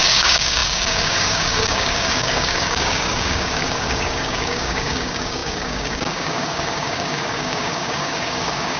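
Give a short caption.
Marinated tuna pieces frying in hot oil in a wok.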